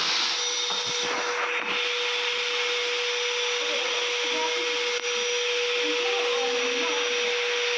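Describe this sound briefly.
Canister vacuum cleaner running steadily, its hose nozzle sucking dust out of a washing machine's plastic base. A steady whine sits over the rush of air.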